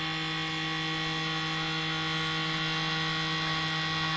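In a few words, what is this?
dishwasher motor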